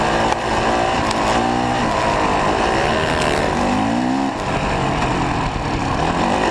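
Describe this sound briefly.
Dirt bike engine revving up and down over and over as it rides a trail.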